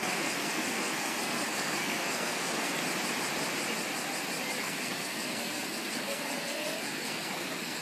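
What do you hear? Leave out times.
Shallow river rushing over rocks and rapids.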